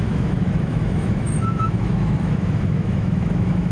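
Motorcycle engine running at low speed in slow, dense city traffic: a steady low rumble with the surrounding traffic mixed in.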